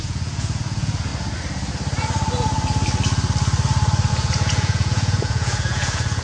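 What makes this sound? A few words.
engine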